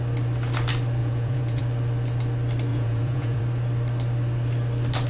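Computer mouse clicking about a dozen times at irregular intervals, over a steady low electrical hum.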